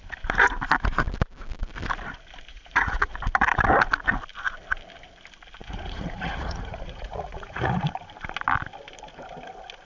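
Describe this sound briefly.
Water sloshing and gurgling on an underwater camera's housing.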